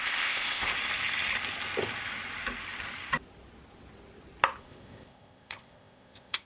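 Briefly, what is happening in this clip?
Diced Spam and sliced onion sizzling as they are stir-fried with wooden chopsticks in a small rectangular frying pan on a portable gas burner, with the chopsticks clicking against the pan.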